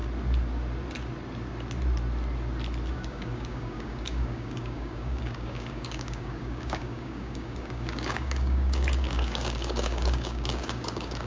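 Plastic packaging crinkling: a small sauce packet being handled and squeezed with scattered crackles, then a snack chip bag crinkling densely through the second half.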